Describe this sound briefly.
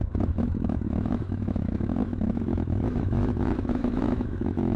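Trail motorcycle engine running as the bike rides a rough dirt path, with a constant clattering and rattling from the bike jolting over the ground.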